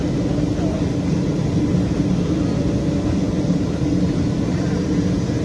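Steady cabin noise inside a Boeing 737 jet airliner on its descent toward landing: an even rush of air with a low, constant engine hum.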